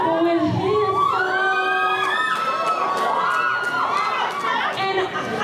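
Audience cheering, with many high voices rising and falling over one another throughout.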